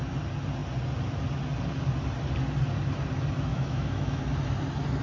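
A steady low mechanical hum with no change in level.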